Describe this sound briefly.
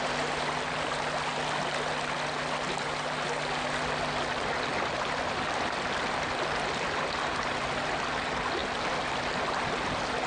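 Shallow stream running over stones, a steady, even rush of water.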